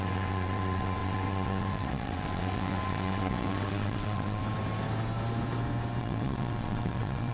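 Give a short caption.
Suzuki LT80 quad's small two-stroke single-cylinder engine running, heard close up from a camera mounted on the quad.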